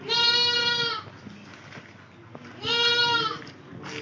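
A goat bleating twice: two high, steady calls of about a second each, some two and a half seconds apart.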